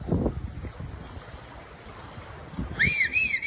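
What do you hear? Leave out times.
Floodwater sloshing and splashing as horses wade through a flooded barn.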